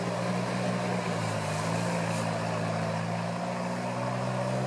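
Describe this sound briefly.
Off-road 4x4's engine running under load and revving up and down as it ploughs through deep swamp water, with water and mud splashing.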